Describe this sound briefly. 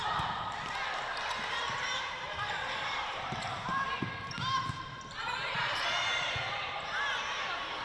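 Indoor volleyball play in a large gym: players' voices calling out and shouting through the rallies, with the sharp smack of ball contacts.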